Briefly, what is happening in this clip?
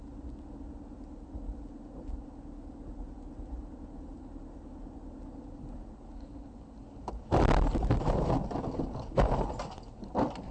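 Steady road and engine drone inside a car on a snowy highway.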